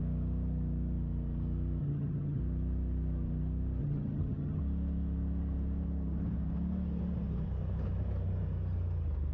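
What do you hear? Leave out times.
Polaris RZR side-by-side engine running under load, heard from inside the cab.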